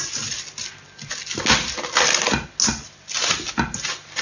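Plastic cling film stretched over a steel bowl crinkling as hands grip and turn the bowl, in a series of short irregular rustles.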